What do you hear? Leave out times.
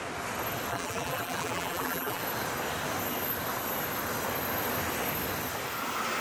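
A DB class 218 diesel-hydraulic locomotive approaches and passes.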